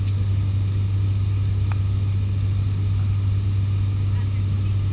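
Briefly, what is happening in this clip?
Steady drone of the ATR 72-600's turboprop engines and six-bladed propellers heard from inside the cabin in cruise.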